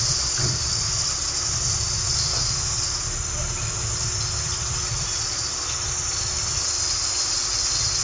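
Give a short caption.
Breaded pork pieces frying in oil, a steady sizzle throughout.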